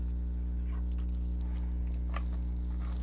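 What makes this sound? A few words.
hum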